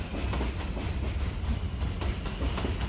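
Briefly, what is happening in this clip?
R160 subway train rolling past and pulling away: a heavy steady rumble with the clickety-clack of wheels over rail joints.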